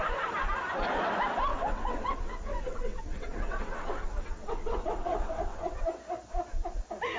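A man and a woman laughing hard together, ending in a run of short, rhythmic "ha" bursts of about four a second. The laughter is loud throughout.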